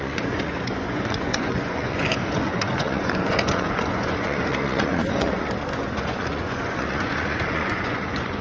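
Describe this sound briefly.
Model train running on its track: a steady rumble of wheels and motor, with many small, irregular clicks as the wheels cross the rail joints.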